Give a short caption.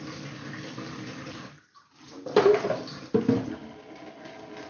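Water running from a kitchen tap into a stainless steel sink, stopping and starting several times, with clattering dishes and utensils.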